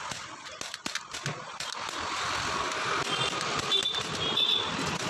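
Street traffic noise, with a few sharp clicks in the first two seconds and short high tones repeating about three to five seconds in.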